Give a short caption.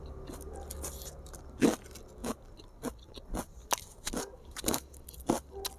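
Close-miked eating of river snail curry: chewing with many irregular sharp crunches and clicks.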